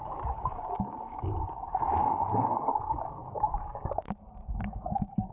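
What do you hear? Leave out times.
Water gurgling and bubbling, heard muffled through a submerged camera's microphone while snorkelling, rising and falling in level.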